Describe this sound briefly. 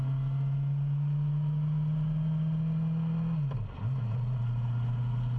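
Suzuki Bandit 650's inline-four engine running on the road.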